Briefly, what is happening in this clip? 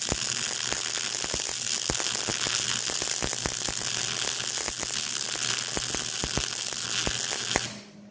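MIG (GMAW) welding arc on mild steel, fed with 0.035-inch ER70S-6 wire: a steady crackling sizzle with fine rapid pops as one continuous bead is run.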